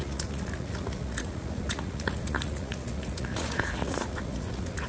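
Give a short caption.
Cat chewing a sardine off a plate.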